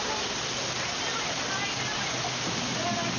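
Heavy rain pouring down in a steady, loud hiss, with faint voices underneath.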